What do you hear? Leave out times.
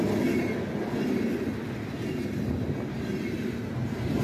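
Freight train covered hopper and tank cars rolling past close by at speed: a steady heavy rumble of steel wheels on rail, with wheel clicks repeating in a regular rhythm.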